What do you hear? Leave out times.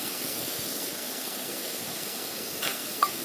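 A steel spoon stirring and scraping a curd-and-spice mixture in a stainless steel bowl.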